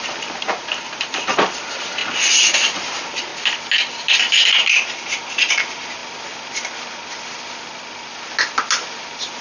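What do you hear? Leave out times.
Irregular small clicks, taps and brief rustles of hands fitting a plug onto an electric cable, handling the small plastic and metal plug parts.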